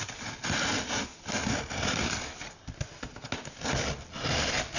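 Scissors cutting through the packing tape along the top seam of a cardboard box, in uneven scraping and tearing strokes.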